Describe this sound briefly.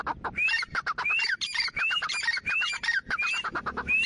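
Grey francolin (teetar) calling.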